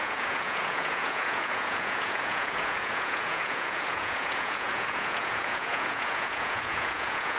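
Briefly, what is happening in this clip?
Concert audience applauding steadily, a dense, even clapping that holds at the same level throughout.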